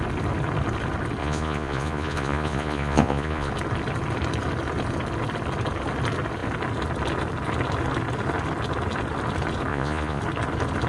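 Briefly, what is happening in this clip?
Mackerel and radish braising sauce bubbling hard in a stainless steel pan: a steady sputtering simmer full of small bubble pops.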